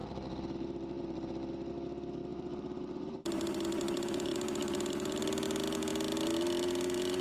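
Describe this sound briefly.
Yamaha 125ZR two-stroke single-cylinder engine running through a steel exhaust made to look like the stock pipe, revved again and again in quick rising blips, with steadier held stretches between.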